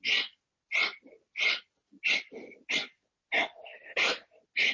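A person's sharp, forceful exhalations in a steady rhythm, about three every two seconds, during a kriya breathing exercise.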